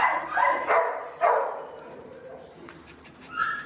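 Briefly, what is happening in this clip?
A dog barking in a rapid run of barks.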